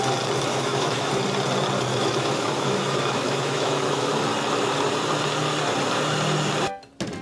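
Electric hand blender on a chopper bowl running continuously as it minces carrot, onion and green pepper; a steady motor whir whose pitch wavers slightly with the load. It cuts off about six and a half seconds in.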